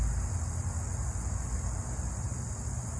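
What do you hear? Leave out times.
Crickets chirring in a steady, unbroken high-pitched chorus, with a low rumble underneath.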